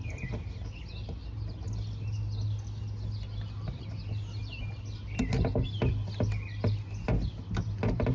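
Birds chirping faintly over a steady low hum. From about halfway in there is a run of small sharp clicks as a piston ring is stretched by hand and worked into its groove on the aluminium piston.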